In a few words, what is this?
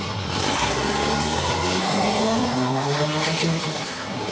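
truck engine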